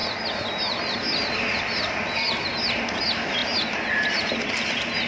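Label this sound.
chick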